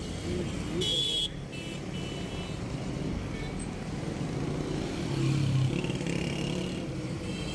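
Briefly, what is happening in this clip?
Urban street traffic heard from a moving vehicle: engines running and road noise.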